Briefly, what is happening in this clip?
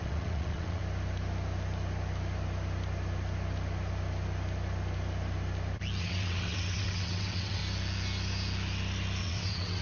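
Wire-feed welder crackling while welding steel on a mower deck.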